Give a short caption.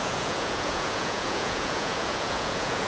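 Fast river water rushing through whitewater rapids over rocks: a steady, even rush of noise with no breaks.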